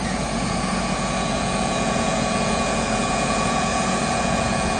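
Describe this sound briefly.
Diesel engine of a JCB 145 tracked excavator running steadily while the machine lowers a pipe into a trench.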